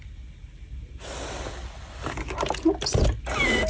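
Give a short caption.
An iron pressing fabric pieces on a pressing mat.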